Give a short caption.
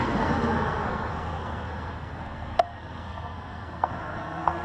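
Road traffic heard from a moving bicycle over wind and tyre noise.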